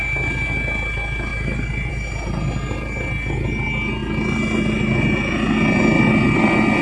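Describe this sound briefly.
Helicopter in flight heard from inside the cabin: a steady high turbine whine over a continuous rotor and engine rumble.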